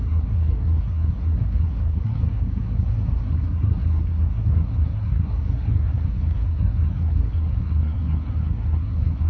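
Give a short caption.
Engine of a boat under way, heard from on board: a loud, steady low drone.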